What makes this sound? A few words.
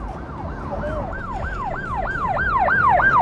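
siren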